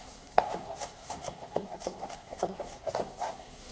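Cleaver chopping leeks on a cutting board: a run of about ten quick knocks, two to three a second, each with a short ringing tail.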